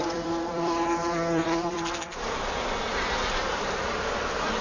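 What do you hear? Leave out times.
Honeybees buzzing.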